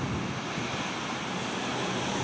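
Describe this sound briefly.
Police tow truck's diesel engine running amid city street traffic.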